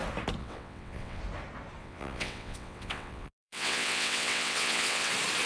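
Hailstorm: gusty wind buffeting the microphone, with a few sharp cracks of hailstones striking. After a brief cut about three and a half seconds in, a steady, dense hiss of heavy rain and hail pelting down.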